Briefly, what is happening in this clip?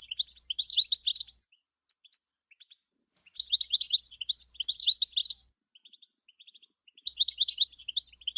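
European goldfinch singing.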